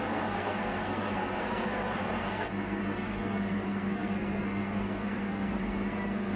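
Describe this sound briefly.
A steady low electrical or mechanical hum over a faint hiss.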